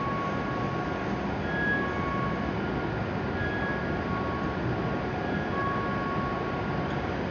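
W7 series Shinkansen train drawing to a stop at the platform: a steady running noise with several short, high squeals coming and going.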